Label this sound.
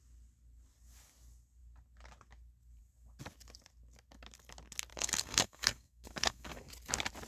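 rustling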